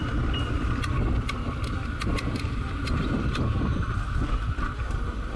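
Mountain bike rolling along a dirt trail: a steady rumble of wind on the microphone and tyre noise, with many sharp clicks and rattles from the bike jolting over the rough ground.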